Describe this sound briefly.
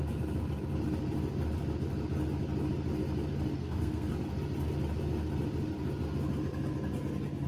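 Turbocharged engine idling steadily under the hood, giving off the unusual noise that appeared after a boost spike, which the owner suspects points to overboost damage.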